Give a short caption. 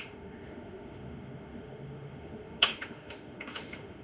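A metal spoon clinking lightly against a ceramic plate a handful of times, short sharp clinks spread out over the stretch, as cream is spooned over the dish.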